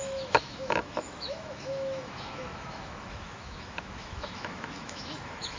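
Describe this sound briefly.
Outdoor birdsong.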